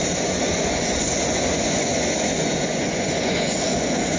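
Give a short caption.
LEGO model train running past at close range: a steady whir from its electric motor and plastic wheels rolling on plastic track.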